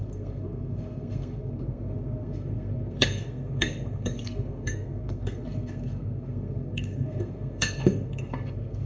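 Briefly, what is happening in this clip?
Metal fork and knife clinking and scraping on a glass plate during a meal, with a few sharp louder clinks and soft chewing, over a steady low hum.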